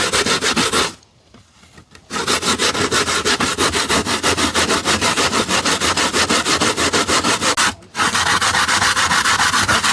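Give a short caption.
Coconut flesh being grated by hand on a grater: quick, even rasping strokes in long runs, broken by short pauses several times.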